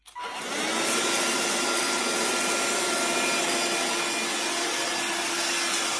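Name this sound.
vacuum cleaner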